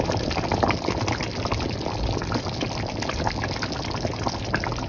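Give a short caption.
Thick tomato sauce with meatballs simmering in a steel pot, bubbling with a steady run of small pops.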